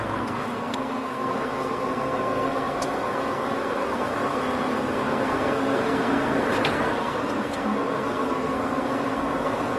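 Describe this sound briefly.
Hino Profia heavy truck's diesel engine running, with road noise, heard inside the cab while driving; the engine note shifts in pitch a couple of times.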